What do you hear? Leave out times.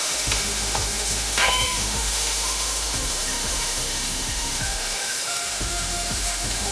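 Sliced onions sizzling in hot oil in a kadhai, sautéing until soft. A steel spatula stirs them, scraping and clinking against the pan now and then.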